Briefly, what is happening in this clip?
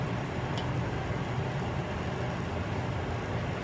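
Steady low background hum and hiss.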